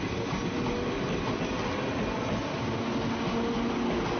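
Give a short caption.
JR West 117 series electric train pulling away and picking up speed.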